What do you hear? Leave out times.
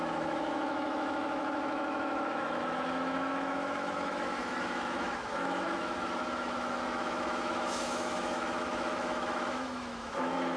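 A Tatra 813 8x8 trial truck's diesel engine labours under load as it crawls through deep mud, its revs rising and falling.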